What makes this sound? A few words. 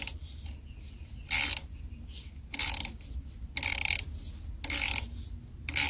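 ratchet wrench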